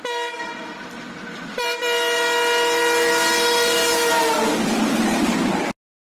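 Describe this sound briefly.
Multi-tone train horn, part of a channel intro: a short blast.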